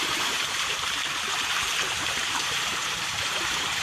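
A school of milkfish (bangus) thrashing at the pond surface in a feeding frenzy on freshly scattered feed: steady, continuous splashing of water.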